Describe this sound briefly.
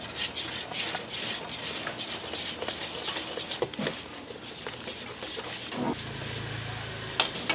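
Frying batter being mixed in a stainless steel bowl: water going onto flour and seasoning powder and being stirred.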